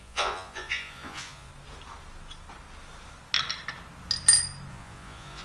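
Scattered light metallic clinks and taps as small parts and tweezers are handled on a metal bench. One clink, about four seconds in, rings briefly with a high tone.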